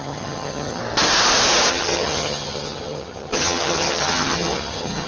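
Explosions at a tanker ship's hull: a sudden loud blast about a second in, a second one about three and a half seconds in that tails off over a second, then a shorter bang. A steady low engine hum runs before the first blast.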